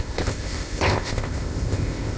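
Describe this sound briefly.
A few sharp plastic clicks and knocks as a plastic cover panel in the engine bay is unclipped and worked free.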